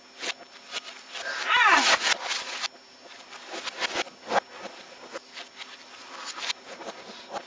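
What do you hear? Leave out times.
Computer keyboard clattering with quick irregular clicks and knocks as it is typed on and struck, played backwards.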